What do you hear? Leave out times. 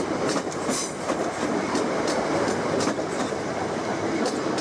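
Class 377 Electrostar electric multiple unit running close past, wheels clicking over the rails.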